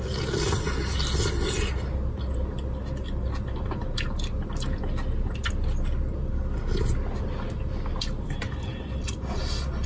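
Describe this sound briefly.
Someone eating a bowl of sundae gukbap (Korean pork and blood-sausage soup): chewing.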